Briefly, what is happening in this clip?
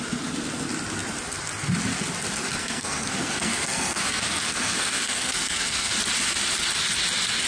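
Model railway train, a steam locomotive with its coaches, running past close by: a hissing rattle of wheels on the track with fine clicks, growing louder as it nears.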